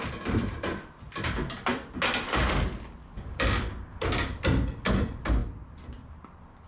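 A quick, irregular series of sharp knocks and bangs on hard material, about a dozen over six seconds, each with a short ring, then quieter near the end.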